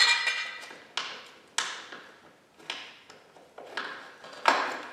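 A series of about seven sharp metallic clanks and clinks, each ringing briefly, the first and last the loudest, as loose metal parts at the rear of a dirt bike's swingarm are handled.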